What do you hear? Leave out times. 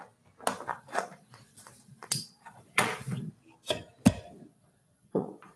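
Irregular knocks, clicks and scrapes of makeup items and the recording device being handled at close range.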